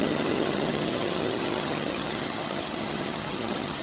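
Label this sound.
ambient noise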